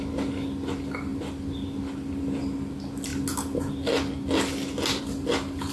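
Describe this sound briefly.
A metal fork clinking and scraping against a plate of salad.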